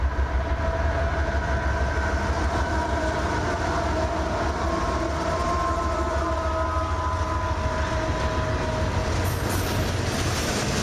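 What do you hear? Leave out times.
CSX intermodal freight train approaching and passing. The lead diesel locomotives sound a multi-tone horn while their engine rumble grows steadily louder.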